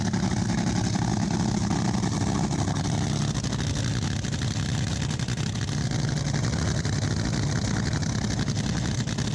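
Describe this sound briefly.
Top Fuel dragster's supercharged nitro-burning V8 idling steadily, a loud, even rumble with no revs.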